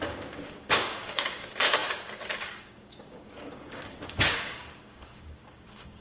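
Kitchen clatter: an oven door knocking shut about a second in, then more knocks and rattles of utensils being handled, the loudest about four seconds in.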